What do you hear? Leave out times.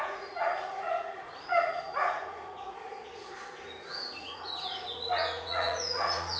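A dog barking several times, with birds calling.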